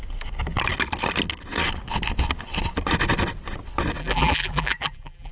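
Dry twigs and branches scraping and crackling against a dog and the camera on its back as it pushes through brush in snow, in a run of dense scratchy rustling from about half a second in until shortly before the end.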